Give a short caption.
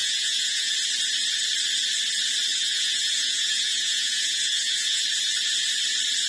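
A steady, unchanging high-pitched buzzing hiss, with nothing in the low range beneath it.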